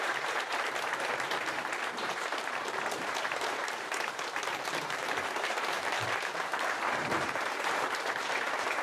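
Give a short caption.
Audience applauding.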